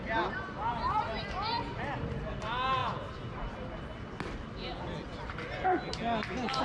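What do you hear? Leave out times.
Youth baseball players and spectators calling out across the field.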